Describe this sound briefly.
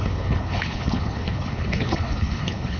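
Small waves lapping and splashing irregularly against the rocks of a seawall, over a steady low rumble.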